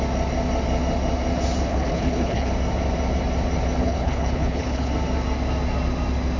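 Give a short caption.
A Class 66 diesel locomotive with its EMD two-stroke V12 and a Class 73/9 electro-diesel, coupled together and idling.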